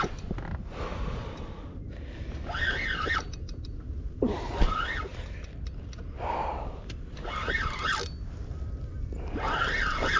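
A man's heavy, gasping breaths, recurring every second and a half to two seconds, as he strains to reel in a hooked fish, over low wind rumble on the microphone.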